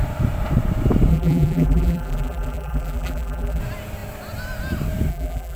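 Wind buffeting the microphone for the first two seconds or so, then easing to a quieter open-air background with a faint steady hum.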